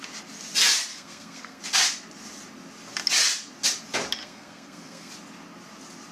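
About five short swishes and rustles of PVC stretch-ceiling film being slid and smoothed by hand over a welding machine's bed, over a faint steady low hum.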